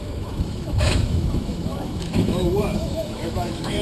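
Steady low wind-and-road rumble on a handlebar-mounted action camera as a bicycle rides along, with a short sharp knock about a second in. Snatches of passers-by's voices come through, mostly in the second half.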